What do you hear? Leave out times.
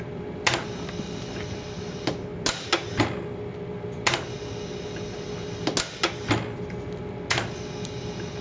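Gorman Machine Hustler hook winder winding a toroid coil.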